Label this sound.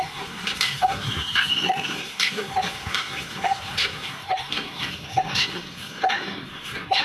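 diesel engine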